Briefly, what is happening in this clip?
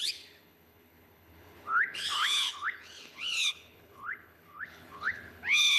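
Indian ringneck parakeets calling: repeated harsh squawks and quick rising chirps, coming in clusters with short pauses between.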